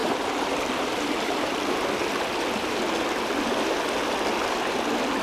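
Small rocky mountain creek running over stones and riffles: a steady, even rush of water.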